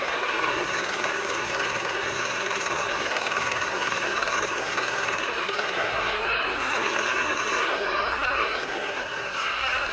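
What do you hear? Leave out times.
Milling machine running a 3/16-inch end mill down into the centre of the V to cut a shallow grinding relief.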